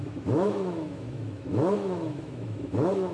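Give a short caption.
BMW 3.0 CSL Group 2 race car's 3.2-litre straight-six being blipped on the throttle during warm-up.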